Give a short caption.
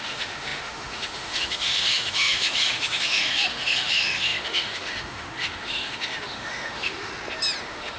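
A flock of gulls calling over a river.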